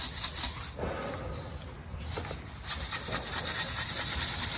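Small pieces of cut copper wire rattling and scraping inside a glass bottle as it is shaken with a little water, scouring stains off the inside of the glass. The rattles come in quick, even strokes, stop for a couple of seconds about a second in, then start again faster.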